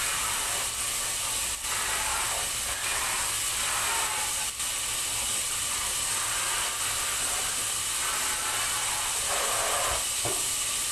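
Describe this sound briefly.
Grated carrot frying in oil in a stainless steel pot, a steady sizzle.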